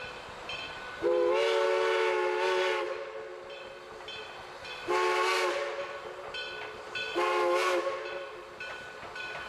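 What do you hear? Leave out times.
Steam locomotive #1702's chime whistle blowing a chord in a series of blasts, mostly long with two short ones. Between the blasts the engine runs on with a quick, even beat.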